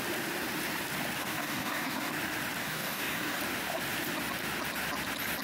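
Mallards and white domestic ducks feeding on cereal: faint short clicks and soft calls, bunched more closely in the last second.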